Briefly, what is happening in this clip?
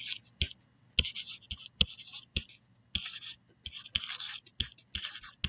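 Stylus writing by hand on a tablet surface: a string of short scratchy strokes, each starting with a light tap, as letters are written one after another.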